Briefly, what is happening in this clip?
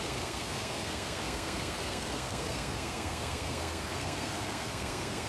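White water rushing down a stepped concrete channel, tumbling over a series of low steps. It makes a loud, steady, unbroken rush of water.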